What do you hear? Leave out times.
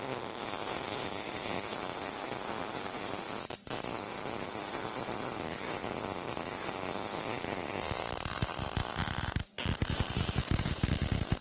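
MIG welder arc-welding a steel tab onto a steel shroud, a steady crackling hiss of the arc. It stops briefly several times where the trigger is let off between welds.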